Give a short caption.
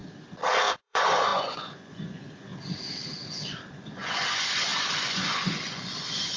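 A man's heavy breathing.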